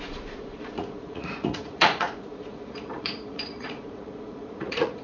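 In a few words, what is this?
kitchen rummaging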